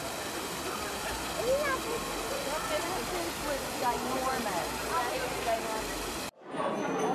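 Small waterfall splashing into a koi pond: a steady rush of water with people's voices over it. It cuts off abruptly near the end, giving way to chatter in a room.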